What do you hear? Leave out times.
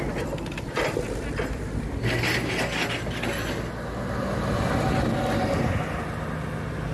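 Heavy diesel engines running as an excavator loads logs onto a logging truck.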